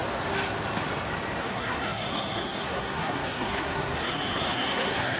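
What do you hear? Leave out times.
Passenger train coaches rolling slowly over the rails.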